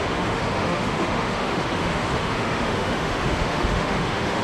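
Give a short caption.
Mountain stream running over rocks and a small cascade: a steady rush of water.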